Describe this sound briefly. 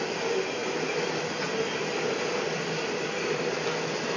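A train rolling past steadily, the constant noise of its wheels running on the rails.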